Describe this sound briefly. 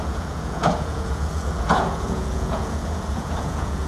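Diesel engine of a Caterpillar 320 crawler excavator running steadily as its bucket digs through rocky rubble, with sharp, irregular clanks and knocks of stone and concrete against the steel bucket.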